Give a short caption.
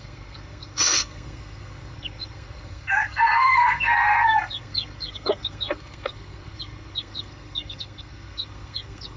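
Newly hatched red jungle fowl chicks peeping repeatedly in short high notes, with a few louder sharp calls.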